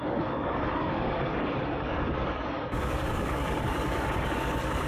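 Motorbike engine running steadily with wind and road noise while riding along, picked up by a camera on the moving bike.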